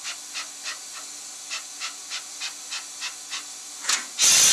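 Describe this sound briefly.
Solder paste stencil printer running, with a constant hum underneath.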